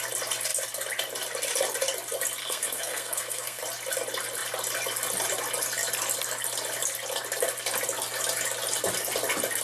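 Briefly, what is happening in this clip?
Water from a small aquarium pump running steadily, trickling and splashing down through a clay-pebble grow bed and draining into the small tank below, over a steady low hum from the submerged pump.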